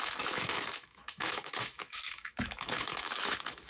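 Crinkling of a LEGO minifigure foil blind bag as it is handled and cut open with a box knife, in three irregular stretches of crackle with two short pauses.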